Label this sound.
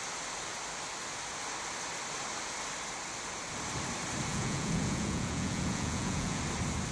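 thunderstorm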